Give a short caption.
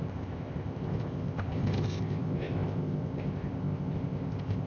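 Steady low drone of an HGV container lorry's engine and tyres on the road, heard from the cab.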